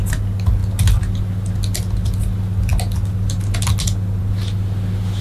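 Keystrokes on a ThinkPad T25 laptop keyboard: quick, irregular typing clicks that stop near the end, over a steady low hum.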